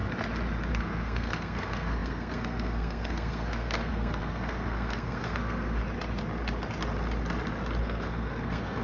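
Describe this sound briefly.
O gauge electric model train rolling past on plastic-roadbed track: a steady rumble of wheels and motor, with frequent short sharp clicks.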